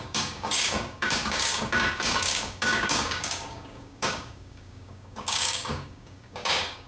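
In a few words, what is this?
socket wrench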